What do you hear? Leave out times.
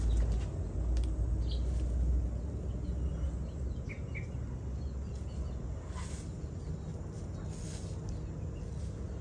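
Outdoor ambience with a few faint, short bird chirps over a steady low background.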